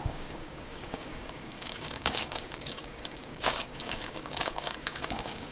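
A foil Donruss Optic basketball card pack being torn open by hand. It crinkles and tears in a run of short, sharp crackles that start about one and a half seconds in.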